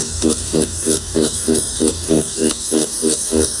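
Electric Shark Innercoil audio-driven coil tattoo machine running off a signal from the Ink Weasel app, its needle buzzing in a regular pulse about four to five times a second over a steady low hum.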